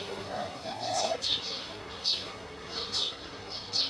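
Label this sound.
sparrow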